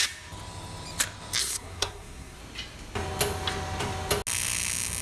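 Aluminium bike-frame tubes clinking and knocking as they are handled and fitted into a steel welding jig: a handful of sharp clicks in the first two seconds. A steady hum follows around the middle and stops abruptly, giving way to an even hiss near the end.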